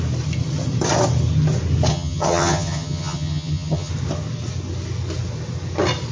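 Steel spoon stirring and scraping thick spiced onion-tomato masala around a metal kadai, with a few sharp scrapes against the pan, loudest about one and two and a half seconds in.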